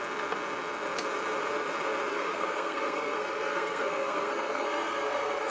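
Chaotic array of NE-2 neon bulbs, capacitors and resistors heard through an amplifier and speaker: a dense, steady hiss and crackle of the neons firing, with faint steady tones in it and a few sharper clicks.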